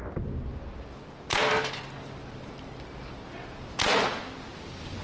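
Two shots from an Umarex T4E HDR50 CO2 revolver firing .50 calibre rubber balls, about two and a half seconds apart, each a sharp crack with a brief ring after it.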